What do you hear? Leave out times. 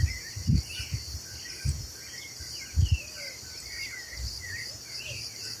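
Tropical forest ambience.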